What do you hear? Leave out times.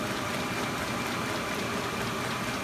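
Paper-finishing line running: a Stahl paper folding machine and a UV inkjet printer's conveyor, a steady mechanical clatter with rapid ticking and a faint steady whine.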